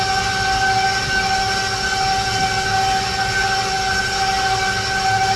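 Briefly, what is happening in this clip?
Steady high-pitched whine of a few held tones over a low hiss, unchanging throughout, from a running appliance or fan.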